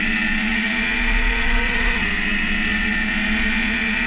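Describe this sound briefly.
BMW S1000RR inline-four motorcycle engine at high speed under hard acceleration, over wind noise.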